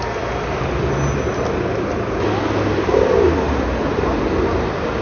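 Steady city traffic hum, with a pigeon cooing softly about two and a half seconds in.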